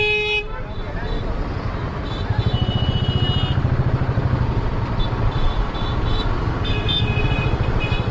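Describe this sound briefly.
City road traffic heard from a moving two-wheeler: a steady rumble of engines and wind on the microphone, with vehicle horns honking repeatedly.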